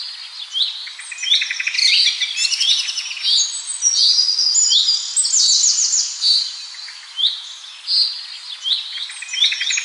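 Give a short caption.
Small birds singing: quick high chirps and short rapid trills, phrase after phrase without a break.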